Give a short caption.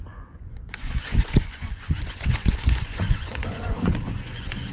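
Baitcasting reel being wound in.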